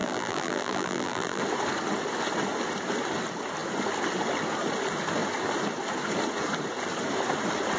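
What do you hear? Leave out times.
Creek water rushing and splashing through a homemade paddle water wheel as it turns: a steady, even rush with no rhythm in it.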